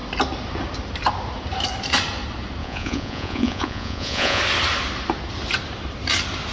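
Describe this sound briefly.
Silverback gorilla chewing food, with wet crunching and smacking clicks at an uneven pace.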